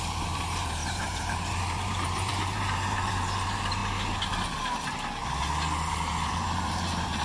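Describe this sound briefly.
Heavy diesel earthmoving machinery working.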